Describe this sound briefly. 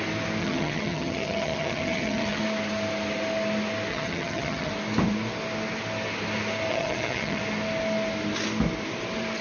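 Upright bagless vacuum cleaner running steadily on carpet, a constant whine over its rushing air.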